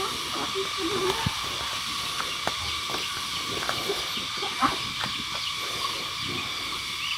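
A flock of ducks and chickens feeding at a basin: scattered pecking and dabbling clicks and a few short duck calls near the start, over a steady high hiss.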